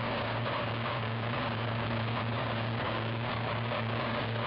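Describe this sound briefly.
Two-stroke petrol engine of an RC race boat running flat out at a steady pitch, recorded on board, over the hiss of the boat's spray.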